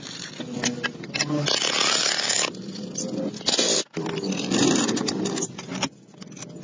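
Clinking and scraping of metal motorcycle parts and tools being fitted together, with a short, loud burst from a pneumatic impact wrench about three and a half seconds in.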